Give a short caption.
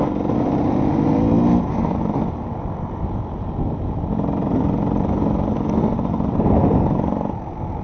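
Enduro motorcycle engine running hard, its pitch climbing and dropping again and again as the throttle opens and closes.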